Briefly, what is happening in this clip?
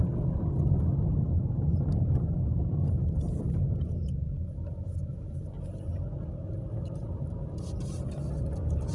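Car driving on a rough country road, heard from inside the cabin: a steady low rumble of engine and tyres, with a few faint clicks and rattles.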